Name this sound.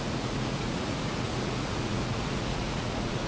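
noise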